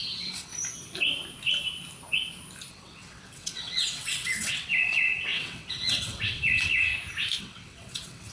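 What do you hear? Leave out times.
Small birds chirping in quick repeated runs of high notes.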